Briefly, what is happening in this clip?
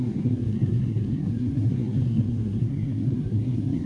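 Steady cabin noise of an airliner heard from inside the cabin during its descent: engine and airflow noise making a low, even rumble.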